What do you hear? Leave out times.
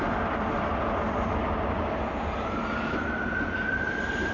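An emergency-vehicle siren wailing.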